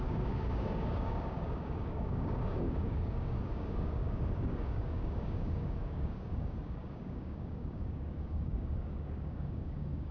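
Wind buffeting the microphone: a dense, low rumbling rush, a little louder in the first half.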